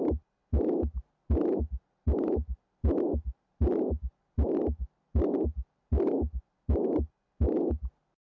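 Stethoscope recording of a heart beating regularly, a little under 1.5 beats a second, each beat carrying a murmur. About a dozen beats, then it stops about eight seconds in. The murmur is loudest at the apex and radiates to the axilla, the mitral regurgitation of a ruptured left-sided papillary muscle after a heart attack.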